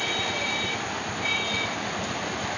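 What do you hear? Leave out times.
Heavy hail and rain falling on a wet street: a dense, steady hiss.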